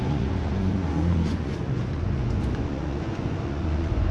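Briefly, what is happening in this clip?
Steady low rumble of background traffic, with a few faint clicks.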